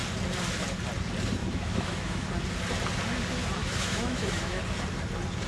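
Wind rushing on the microphone over the steady low drone of a ship's engine and the wash of the sea, all at an even level.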